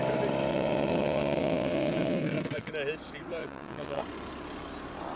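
Two-stroke petrol engine of a 1:5-scale FG RC car running at high, steady revs, then the revs fall away about two seconds in as the car slows and stops. Short exclamations are heard after it drops.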